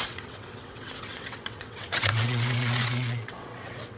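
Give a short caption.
Packaging being handled during an unboxing: several short bursts of rustling and crinkling.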